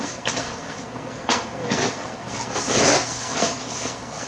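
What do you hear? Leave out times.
Carded action figures in plastic blister packs rustling and knocking together as they are rummaged out of a storage box.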